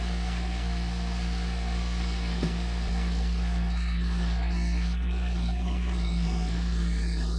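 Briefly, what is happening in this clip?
A motor-driven machine running steadily with a deep, even hum.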